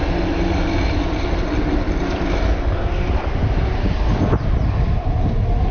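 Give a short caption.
Wind buffeting the camera microphone and tyre noise from a mountain bike coasting fast down a paved road, with a steady hum running underneath.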